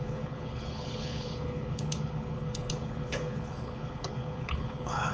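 Sparse clicks of a computer keyboard and mouse, about seven, several in quick pairs, over a faint steady hum.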